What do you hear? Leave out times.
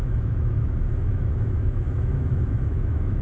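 Audi car driving at a steady pace: continuous low engine and road rumble with a steady engine tone.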